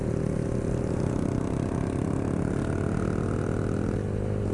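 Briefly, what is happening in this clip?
Kawasaki Z125 mini bike's single-cylinder engine running through an aftermarket full exhaust while riding.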